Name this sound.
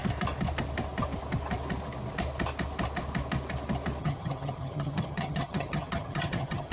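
ink pad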